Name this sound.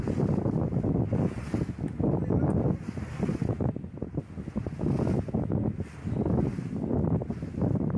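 wind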